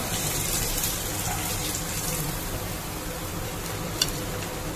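Hot oil sizzling steadily in a frying pan around a semolina-and-flour-coated bombil (Bombay duck) fillet. The hiss is brightest in the first couple of seconds, with one light click about four seconds in.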